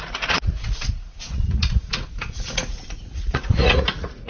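A run of sharp clicks and knocks with a few heavier low thuds: footsteps on gravel, then a steel floor jack being handled and set in place under a car.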